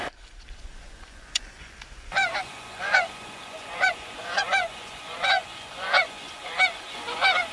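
Canada geese honking in flight. The honks come about one every two-thirds of a second from roughly two and a half seconds in, then crowd together and overlap near the end.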